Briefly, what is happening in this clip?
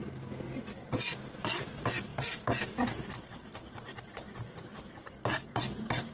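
Cleaver mincing peeled garlic cloves on a wooden cutting board.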